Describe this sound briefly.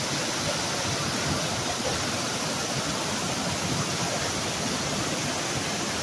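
Creek water rushing over rocks in small white-water cascades: a steady rush.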